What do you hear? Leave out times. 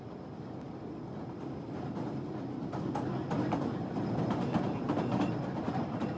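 Kurobe Gorge Railway narrow-gauge train running along the track, heard from on board.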